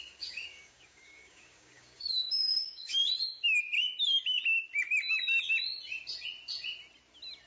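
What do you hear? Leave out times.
Oriental magpie-robin (kacer) singing in about five loud bursts of rapid, varied whistled phrases and chatter, with softer twittering in the pauses between them.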